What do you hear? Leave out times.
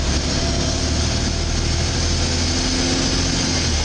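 Interior ride noise of a Volvo B7TL double-decker bus under way: the six-cylinder diesel engine drones low, its pitch stepping up and down several times as the bus changes gear and speed, over steady road noise.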